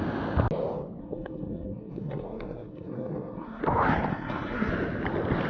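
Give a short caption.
Surf and moving water rushing and splashing against a surfer's point-of-view camera held at the water surface, with wind buffeting the microphone.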